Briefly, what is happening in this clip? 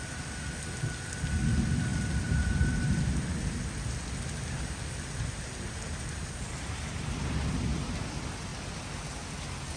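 Heavy rain pouring down in a thunderstorm.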